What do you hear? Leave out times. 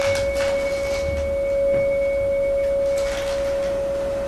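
Bowed vibraphone bar sounding one long, steady, pure tone.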